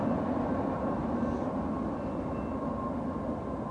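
Freight train running away into the distance, a steady rumble slowly fading, with a thin steady whine over it.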